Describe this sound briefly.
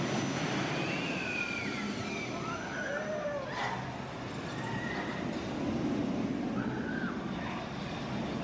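Big Dipper steel roller coaster train running along its track: a steady rumble.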